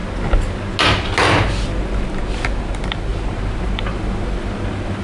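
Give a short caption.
Small scissors snipping lace thread.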